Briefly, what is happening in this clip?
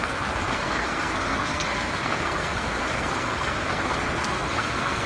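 Steady rain falling, an even hiss with scattered individual drops ticking through it.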